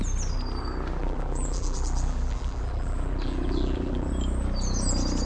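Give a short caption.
Small songbirds chirping.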